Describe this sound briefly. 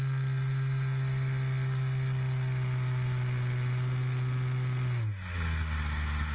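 Nitro glow engine of a Big Stik 60 RC airplane, heard close up from a camera mounted on the plane, running at high throttle.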